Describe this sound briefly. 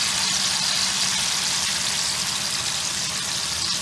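Hot oil sizzling steadily around masala-coated kilanga fish shallow-frying on a cast-iron tawa.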